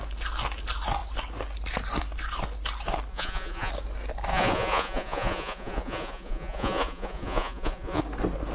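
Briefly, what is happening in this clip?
Porous frozen ice blocks being bitten and chewed close to a clip-on microphone: a steady run of sharp crunches and crackles.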